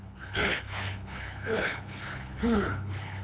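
A man's strained, gasping breaths: three pained heaves about a second apart, each rising and falling in pitch, over a low steady drone.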